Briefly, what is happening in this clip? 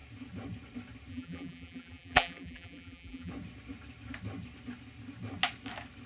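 A few sharp clicks as a center punch marks hole positions in a clear plastic box lid.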